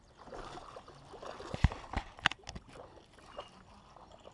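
A hooked largemouth bass splashing at the surface as it is reeled to the boat, with light water trickling and splashing. Two sharp knocks stand out a little before and after the middle.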